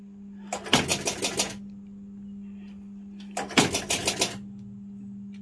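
1974 Gottlieb Big Indian electromechanical pinball machine scoring: two quick runs of about six rapid mechanical clicks each, about three seconds apart, as relays and score reels step. A steady electrical hum underlies them.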